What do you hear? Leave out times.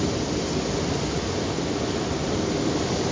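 Ocean surf breaking and washing over dark rocks.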